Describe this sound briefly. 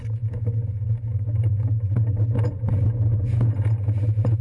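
Bicycle being wheeled along a walkway, heard through its handlebar-mounted camera.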